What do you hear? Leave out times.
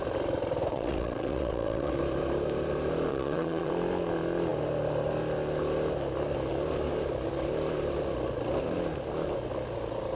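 Off-road vehicle engine running continuously while riding a rough dirt trail, its pitch rising and falling with the throttle.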